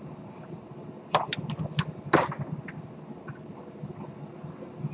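Sharp clacks of a foosball game on a Tornado table: the hard ball struck by the men on the rods and knocking about the table, a quick cluster of hits starting about one and a half seconds in, then a few fainter ones.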